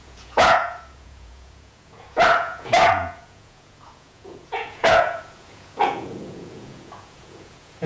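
Dog barking in short, sharp single barks, about six spread over six seconds, the first four the loudest. The dogs are over a lamb bone, and the owners call the barking dog territorial about it.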